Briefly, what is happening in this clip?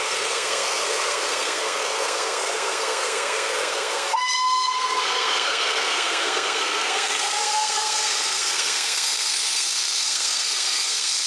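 Steam locomotive standing at a platform with a steady hiss of escaping steam.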